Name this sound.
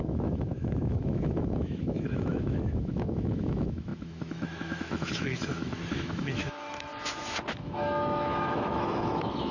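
church bell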